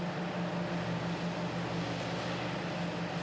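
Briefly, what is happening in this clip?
Hitachi EX8000 mining face shovel's twin diesel engines running steadily.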